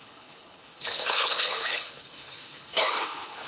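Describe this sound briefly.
Water poured from a metal tumbler into an aluminium pressure cooker holding washed rice and moong dal.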